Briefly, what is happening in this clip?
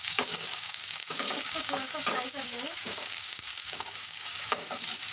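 Sliced onions sizzling in hot oil in a kadhai.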